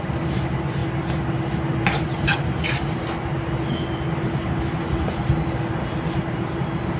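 Metal spoon stirring crumbly flour-and-margarine dough in a stainless steel bowl, soft scraping with a few light scrapes of the spoon on the bowl about two to three seconds in. A steady low hum runs underneath.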